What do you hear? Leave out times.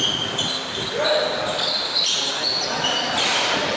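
Basketball game in a large gym: the ball bouncing on the court amid a steady mix of players' and spectators' voices and shouts, louder in bursts.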